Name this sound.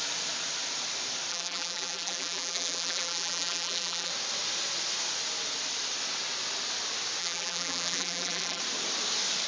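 water spray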